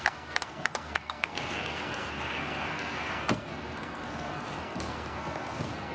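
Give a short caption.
Table tennis ball clicking sharply off bats and table in quick rallies, heard over a constant murmur of voices in a large hall.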